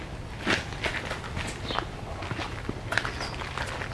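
Footsteps on a gravel path, irregular crunching steps. A few brief high bird chirps come through.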